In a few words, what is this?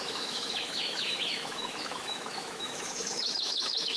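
birdsong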